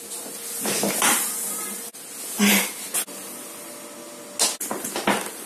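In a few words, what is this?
handling noise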